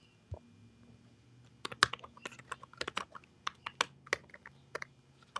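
Typing on a computer keyboard: a soft low thump about half a second in, then quick, irregular keystrokes from about two seconds in.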